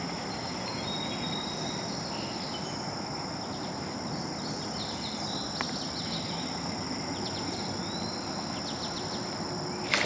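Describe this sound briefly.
Insects trilling steadily at dusk, a high, even tone over a low outdoor hiss, with a few faint clicks.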